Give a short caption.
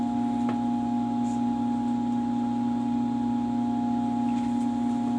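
Steady electrical hum, a low tone with higher overtones, holding at one level throughout.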